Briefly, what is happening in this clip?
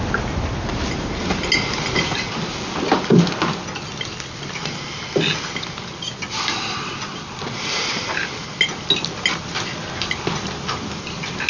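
Forks and knives clinking and scraping on dinner plates in scattered light taps, a few of them louder.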